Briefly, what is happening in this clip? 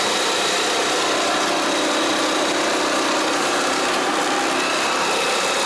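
Small engine of a riding crop sprayer (AP1) running steadily as it drives along the rows spraying pesticide.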